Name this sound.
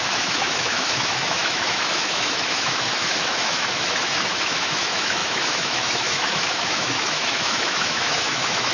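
water stream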